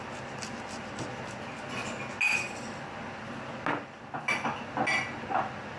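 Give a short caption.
Kitchen dishes and cutlery clinking and knocking on a countertop in irregular clatters, with a few sharp, louder knocks among them.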